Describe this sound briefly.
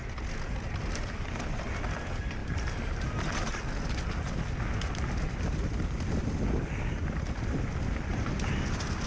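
Mountain bike descending a dirt trail: wind buffeting the microphone over the rumble of tyres on dirt and rocks, with scattered clicks and rattles from the bike.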